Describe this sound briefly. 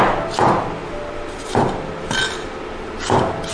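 Chinese cleaver chopping green bell peppers on a wooden cutting board.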